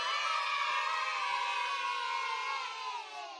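A group of children cheering and shouting together in one long held yell that tails off near the end.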